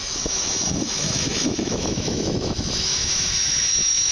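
Align T-Rex 450 Pro V2 electric RC helicopter flying low, its rotor noise joined by a steady high whine from about two and a half seconds in. The noise is put down to the main blade tracking being off after a blade strike bent the links.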